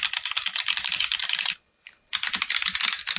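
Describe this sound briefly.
Roccat Vulcan TKL keyboards being typed on: first short bursts of key clacks on the stabilized long keys, whose wire stabilizers rattle.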